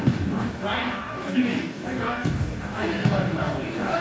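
Indistinct voices talking in a large, echoing hall, with a few dull thuds of judoka's bodies and feet on the judo mats.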